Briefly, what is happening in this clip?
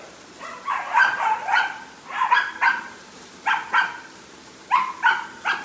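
Four-month-old Belgian Malinois pup barking over and over, single barks alternating with quick runs of rapid barks.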